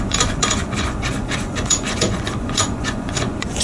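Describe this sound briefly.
Irregular light metallic clicks and ticks of a Vertex machine vise's steel jaw being fitted and its screws turned by hand, as the jaw is moved to the back side of the vise.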